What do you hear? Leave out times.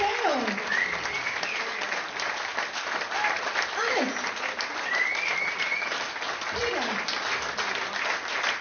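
Audience applause with a few cheers.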